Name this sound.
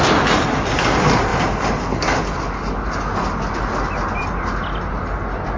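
vehicle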